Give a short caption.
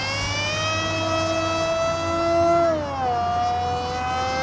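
Multiplex FunJet RC model jet's electric motor and pusher propeller whining in flight.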